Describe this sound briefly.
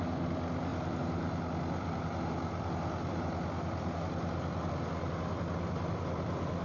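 Zetor tractor diesel engines working steadily under load together with a tractor-drawn forage harvester chopping maize for silage.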